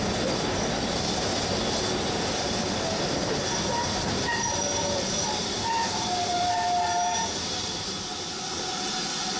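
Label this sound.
steam train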